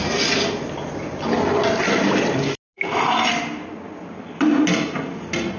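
Water splashing and sloshing in a large aluminium pot of tomato masala as the water for the rice is added. The sound cuts off suddenly about two and a half seconds in. After that it is quieter, with a few light metal clinks.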